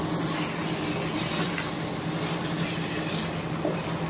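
A pan of egg roast gravy simmering on the stove, a faint steady hiss over low heat.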